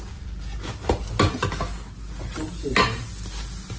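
A pancake frying in a nonstick pan with a quiet, steady sizzle, broken by a few sharp clicks of a metal spatula against the pan, the loudest about three seconds in.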